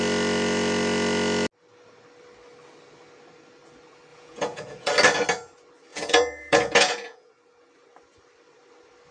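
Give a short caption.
Handheld plasma cutter cutting through a steel circular saw blade.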